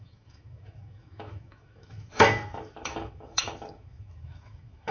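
Steel fork and spoon knocking and scraping against a steel plate while pulling apart pieces of cooked chicken in curry: a few sharp clinks, the loudest about two and a half seconds in.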